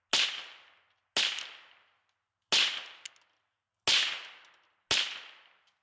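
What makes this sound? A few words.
rifle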